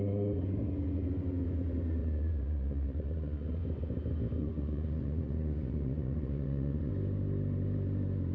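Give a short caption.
Benelli SRK 600 inline-four engine with an aftermarket exhaust, ridden at low speed.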